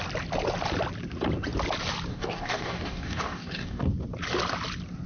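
A hooked speckled trout thrashing and splashing at the surface beside a kayak, with irregular splashes and knocks, the sharpest about four seconds in.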